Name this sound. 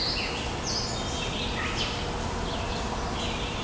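bird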